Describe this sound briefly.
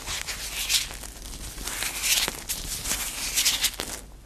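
White rubber gloves rubbed and flexed by the fingers close to the microphone.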